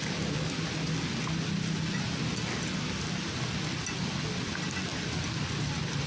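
Steady outdoor background noise: a low hum under an even hiss, with scattered faint ticks.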